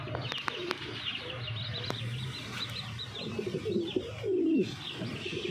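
Domestic fancy pigeons cooing: a low murmuring coo in the first half, then louder swooping coos near the end. Fast, high chirping runs underneath, with a few sharp clicks.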